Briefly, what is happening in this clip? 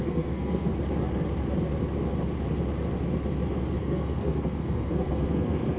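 Caterpillar C13 ACERT inline-six diesel of a NABI 40-foot transit bus, heard from the floor at the back of the bus, running steadily with a dense low drone.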